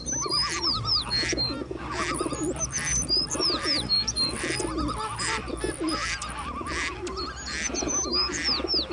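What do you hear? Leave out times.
Recorded bird chorus: many birds calling over one another, with repeated low calls beneath quick high chirps.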